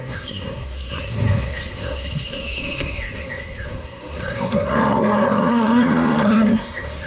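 African buffalo, pulled down by a pride of lions, bellowing in distress: one long, loud moaning bellow about four and a half seconds in that breaks off abruptly. A short low growl comes about one and a half seconds in.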